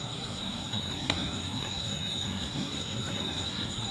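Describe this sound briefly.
Steady high-pitched chirring of night insects, with a faint even pulsing above it, and a few faint clicks scattered through.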